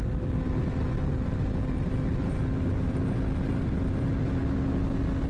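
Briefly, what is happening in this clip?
On-board sound of a BMW S1000R's inline-four engine cruising at a steady highway speed, under heavy wind rush on the microphone.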